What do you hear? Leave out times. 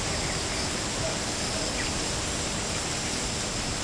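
Steady high-pitched trilling of crickets and cicadas, with a bird giving short chirps now and then over a soft hiss of light wind.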